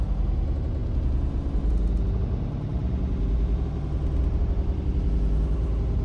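Steady low rumble inside a moving vehicle's cabin: its engine and tyres running on a wet road.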